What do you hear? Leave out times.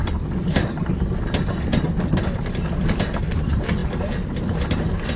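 A team of two Percheron draft horses pulling a rubber-tyred steel forecart over a packed snow trail: the cart and harness rattle and clank steadily under the hoofbeats.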